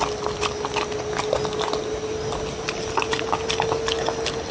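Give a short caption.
A dog eating noodles from a wooden bowl: irregular small clicks, chews and licks as it works at the bottom of the bowl.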